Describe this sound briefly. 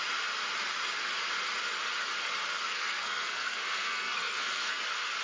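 FHI Heat Versa Sphere Pro Air blow dryer running steadily, a loud even rush of air from its motor and fan.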